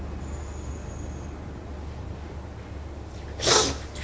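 A tearful woman sniffs once, sharply, near the end, over a faint low steady hum.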